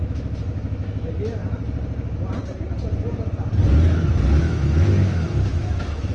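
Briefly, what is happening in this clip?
TVS Raider 125's single-cylinder engine idling, with the throttle blipped several times so the revs rise and fall back.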